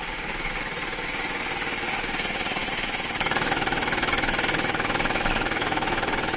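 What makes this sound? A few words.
go-kart engine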